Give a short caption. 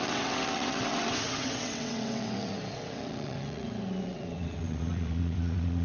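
Turbocharged Dodge 440 big-block V8 making a pull on a chassis dyno.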